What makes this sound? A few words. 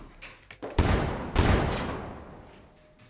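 door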